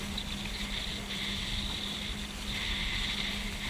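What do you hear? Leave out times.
A boat's engine running steadily at speed with a constant hum, over the rush of water past the hull.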